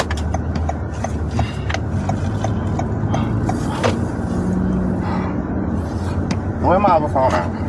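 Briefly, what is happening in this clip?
Steady low hum of a car interior with the engine running.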